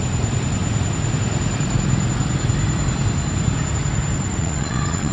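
Steady low rumbling background noise with a faint, constant high-pitched whine; no distinct animal calls stand out.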